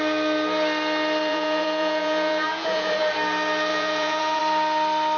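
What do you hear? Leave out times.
1.25 HP DeWalt DW611 trim router running as a CNC spindle, a steady high whine as its bit cuts into wood.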